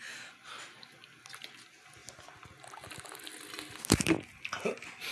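Water sloshing in a large plastic bottle as it is drunk from, with small handling clicks. A loud knock comes about three and a half seconds in as the camera is fumbled.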